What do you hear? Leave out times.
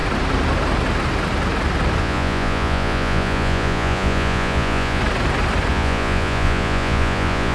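Steady rushing noise of a tall waterfall falling down a rock face.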